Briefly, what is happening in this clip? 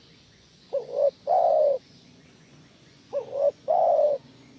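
Spotted dove cooing.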